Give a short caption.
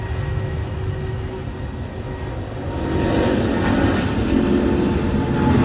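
Boeing 787-9's Rolls-Royce Trent 1000 engines at take-off power as the jet rolls past on a wet runway.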